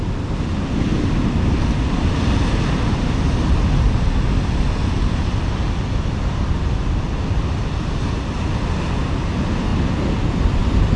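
Wind buffeting the microphone, a steady flickering rumble, over the hiss of sea surf washing on the rocks.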